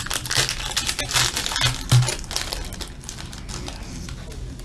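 Foil wrapper of a trading-card pack (Upper Deck Exquisite Collection hockey) being torn open and crinkled by hand, a run of crackles that is busiest in the first two seconds or so and thins out after.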